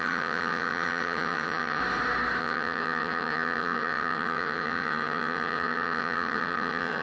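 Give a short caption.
Ski-Doo snowmobile engine running at a steady cruising speed, heard from the rider's seat while the sled travels along a snowy trail; the engine note holds steady with no revving.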